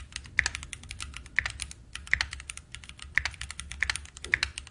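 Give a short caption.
Typing on a Keychron Q1 gasket-mounted mechanical keyboard with Gateron Phantom Brown tactile switches and double-shot ABS keycaps: a steady stream of soft keystrokes, very quiet thanks to the sound-dampening material.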